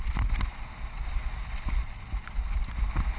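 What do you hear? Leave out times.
Mountain bike riding over a rough dirt and gravel trail, heard from a helmet camera.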